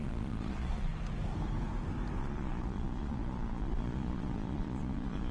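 Mercedes-AMG GT S twin-turbo V8 running at a steady cruise, heard inside the cabin as a low, even engine drone with tyre and road noise.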